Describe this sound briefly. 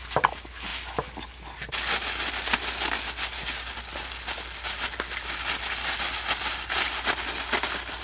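Thin plastic food-prep gloves crinkling and rustling as hands rub seasoning into raw whole chickens in a stainless steel bowl.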